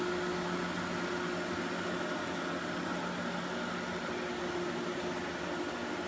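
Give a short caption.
Factory Cat XR40C ride-on scrubber dryer running.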